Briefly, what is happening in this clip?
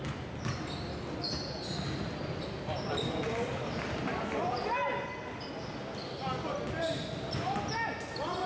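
A basketball being dribbled on a hardwood gym floor, with indistinct voices of players and onlookers calling out in a large echoing gym.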